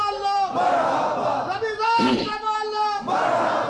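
A man's voice through a microphone chanting long held notes, alternating with a crowd shouting together in response.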